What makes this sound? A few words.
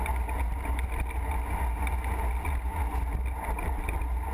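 wind noise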